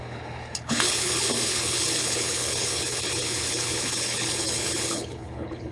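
A tap running into a ceramic washbasin. A click sounds about half a second in, then a steady gush of water runs for about four seconds and cuts off.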